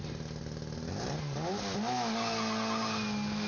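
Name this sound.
race car engine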